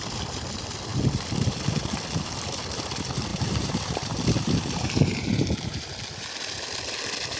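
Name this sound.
water gush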